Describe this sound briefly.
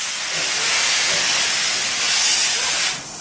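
JNR Class C10 steam tank locomotive No. 8 letting out a loud blast of hissing steam as it starts off.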